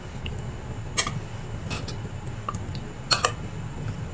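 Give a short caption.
Light clicks and taps of a steel ladle against a steel pan and plastic kulfi moulds while the mixture is ladled in.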